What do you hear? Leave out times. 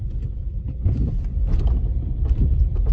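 Steady low rumble of a car on the move, road and engine noise.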